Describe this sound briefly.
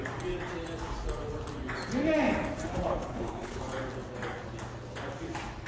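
Table tennis balls clicking on paddles and the table in rallies, many short, sharp taps scattered throughout, with people talking in the background.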